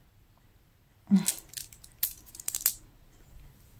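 Handling noise from a silver-tone stretch bracelet with clear stones as it is picked up and slipped onto a wrist: a brief soft rustle, then a scattered run of small sharp clicks and clinks of metal and stones lasting about two seconds. This comes after about a second of near silence.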